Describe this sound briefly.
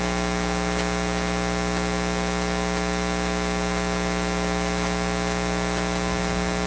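Steady electrical mains hum and buzz in the broadcast audio feed, a fault the broadcasters call buzzing noises. It holds one unchanging pitch throughout.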